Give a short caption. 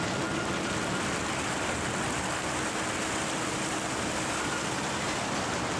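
Water pouring steadily over the overflow weir of a waterworks, a loud, even rush.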